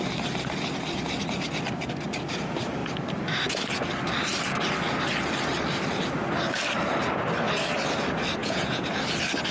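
A stick stirring thick epoxy resin in a plastic bucket, scraping and rubbing against the bucket's walls as green colorant is mixed in, with a few louder scrapes near the middle.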